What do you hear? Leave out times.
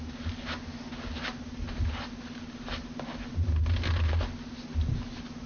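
A sponge and fingertips rubbing and pressing a vinyl wrap onto a rifle's receiver, making soft scuffing and rubbing noises.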